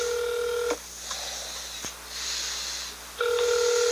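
Telephone ringback tone heard down the line as a call rings at the far end: a steady beep that stops about a second in, then comes again about three and a half seconds in.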